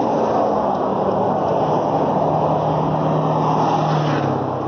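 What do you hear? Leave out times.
A vehicle engine running steadily under a constant rushing noise.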